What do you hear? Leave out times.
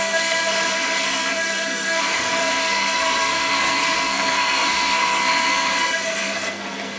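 Bandsaw running with its blade cutting through the resin of a Dalle de Verre panel of thick slab glass, a steady whine that grows louder while the panel is pushed into the cut.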